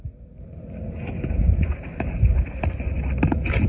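Low rumbling wind noise buffeting a phone microphone, building after about a second and swelling in uneven pulses, with a few sharp clicks over it.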